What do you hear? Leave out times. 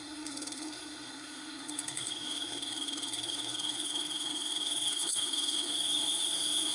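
Metal lathe running steadily while turning a bicycle sprocket down to width, a whine made of many steady tones.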